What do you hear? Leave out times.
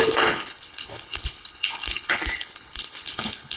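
Mustard seeds and dried red chillies sizzling and popping in hot ghee in an iron kadai, a ghee tempering.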